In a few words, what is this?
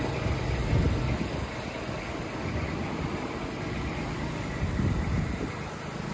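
tractor engine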